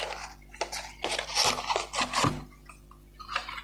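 Cardboard box and plastic eyeshadow palette being handled as the palette is taken out of its packaging: an irregular run of rustles, scrapes and sharp clicks, busiest about a second in.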